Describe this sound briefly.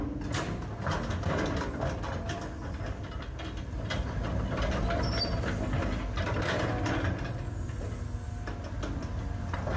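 Caterpillar 320 hydraulic excavator working: its diesel engine runs in a steady low rumble with a held hum, while the steel bucket digs, scrapes and knocks against rocky soil in irregular sharp clanks.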